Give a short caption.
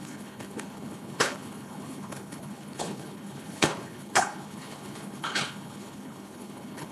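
Sharp clacks and knocks from a manual screen-printing press as its metal screen frames are handled, about six in all.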